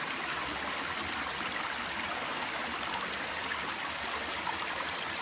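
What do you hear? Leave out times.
Spring water running steadily, trickling over rocks in a small shallow run.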